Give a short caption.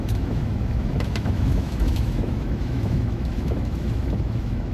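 Low, steady rumble of a truck driving slowly on a wet street, heard from inside the cab, mixed with gusty hurricane wind and rain noise and a few faint ticks.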